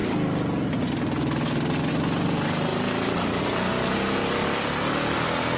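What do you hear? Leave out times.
A vehicle engine running, its revs rising and falling again and again, over a steady rushing noise.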